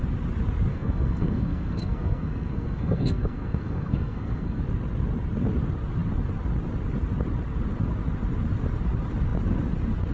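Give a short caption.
Car driving along a paved road: steady low rumble of tyre and wind noise on a phone's microphone.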